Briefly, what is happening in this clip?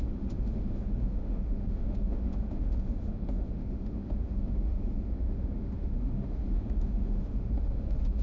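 A car driving.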